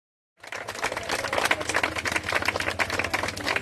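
Dead silence, then about half a second in, a small crowd starts clapping, a fast run of claps over a steady low hum and street hubbub.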